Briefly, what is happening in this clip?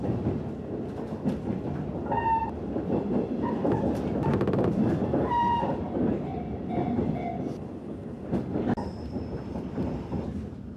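Interior running noise of a JR 115-series electric train.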